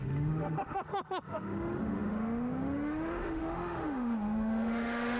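Nitrous-fed minivan engine under hard acceleration. A quick burst of pops about half a second in, like an anti-lag or two-step system. Then the engine note rises steadily, drops sharply about three and a half seconds in and holds steady, with a rushing hiss near the end.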